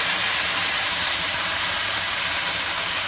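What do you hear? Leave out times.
Marinated seer fish (vanjaram) steaks sizzling in hot oil on a dosa griddle.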